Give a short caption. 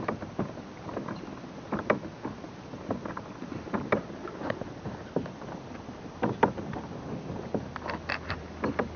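Kayak fin pedal drive being pedalled gently, giving faint, irregular light clicks and ticks.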